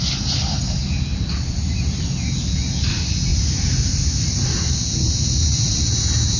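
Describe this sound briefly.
Insects trilling steadily in a high, even band, over a low rumble.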